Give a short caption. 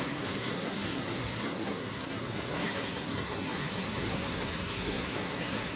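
Freight cars of a Florida East Coast Railway train rolling past on a low girder bridge: a steady, unbroken noise of steel wheels on rail with irregular clicks throughout.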